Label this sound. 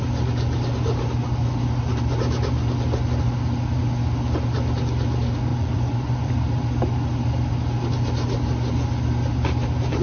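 electric motor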